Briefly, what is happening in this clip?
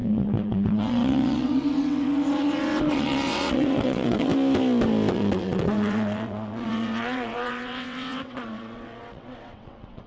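Rally car engines revving hard on a stage, the pitch climbing and dropping repeatedly with gear changes as cars pass, in several passes cut one after another.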